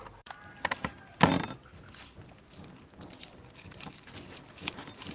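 Close-up handling sounds of lemongrass stalks being pushed into a raw snakehead fish's mouth: irregular rustling, crackling and squishing, with a louder knock about a second in.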